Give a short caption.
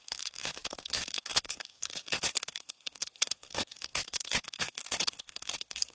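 Dense, irregular clicking and clattering of small screws, metal brackets and plastic panels being handled as a saw blade guard is dismantled with a cordless driver.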